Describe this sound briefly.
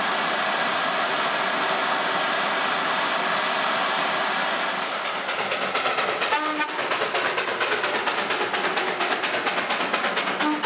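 Darjeeling Himalayan Railway B-class saddle-tank steam locomotive working hard, with a fast, steady run of exhaust chuffs.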